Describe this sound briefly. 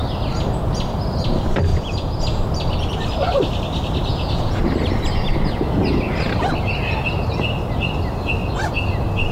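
Small birds chirping and singing in runs of short, quickly repeated high notes over a steady low background hum of outdoor noise.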